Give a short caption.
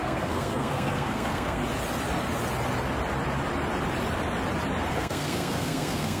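Steady road-traffic noise from cars and vans passing on a busy multi-lane road, a continuous hiss of engines and tyres with a low rumble.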